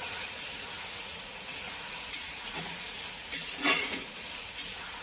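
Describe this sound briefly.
Onion, tomato and spices sizzling in oil in a kadai while a spatula stirs them, with several short knocks and scrapes of the spatula against the pan.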